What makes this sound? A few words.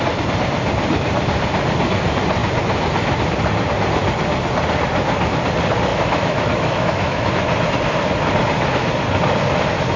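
freight train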